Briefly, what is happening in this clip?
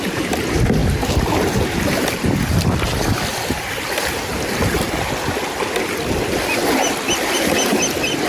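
Kayak paddling: the paddle splashing and water lapping against the hull, with wind on the microphone.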